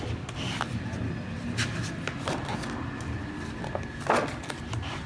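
Stiff pages of a wallpaper sample book being turned and rubbed, a light rustling with small clicks, and one sharp knock about four and a half seconds in.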